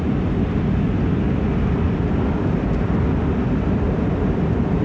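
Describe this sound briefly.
Boeing 757-200 jet engines, Rolls-Royce RB211s, at takeoff power: a steady deep rumble through the takeoff roll and climb-out.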